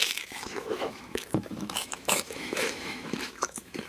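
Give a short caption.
Close-miked crunching and chewing as a person bites into wafer cake cones filled with ice cream, a steady run of crisp crunches with a few louder bites and wet mouth sounds between them.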